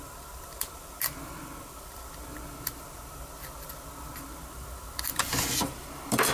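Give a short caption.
Small metal tools and parts being handled: a few light clicks.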